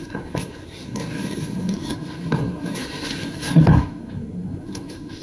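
Crepe paper rustling and crinkling as it is handled and wrapped, with one loud thump about three and a half seconds in.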